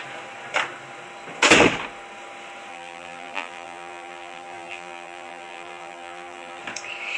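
A door shut with a loud bang about one and a half seconds in, after a lighter knock about half a second in; a faint steady hum runs underneath.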